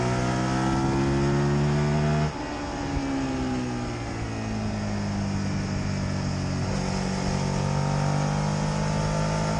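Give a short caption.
Sport motorcycle engine heard from on board at track speed, revving up and down through the gears: the pitch climbs, steps down abruptly at gear changes and sinks as the throttle closes for corners, over a steady rush of wind noise.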